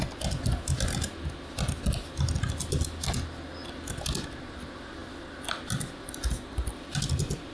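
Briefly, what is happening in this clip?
Typing on a membrane computer keyboard.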